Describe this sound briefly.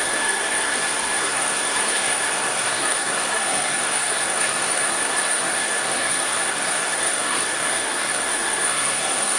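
Steady loud cabin noise of a helicopter in fast forward flight, heard from inside the cabin. It is a dense, even rush with two thin high whines held at constant pitch.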